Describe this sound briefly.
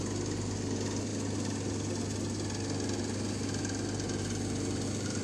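Laser cutter running while it cuts foam sheet: a steady low machine hum with a constant drone underneath, and a whirring hiss that shifts irregularly as the cutting head moves along the cut lines.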